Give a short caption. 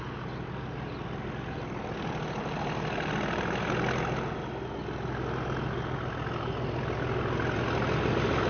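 Class 37 diesel-electric locomotive's English Electric V12 engine thrashing under power as it approaches, growing steadily louder.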